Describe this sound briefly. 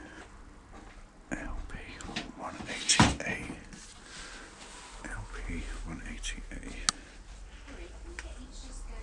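Low, indistinct voices, hushed and too faint for words, with a few short handling clicks.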